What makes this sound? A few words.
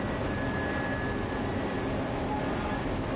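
mining machinery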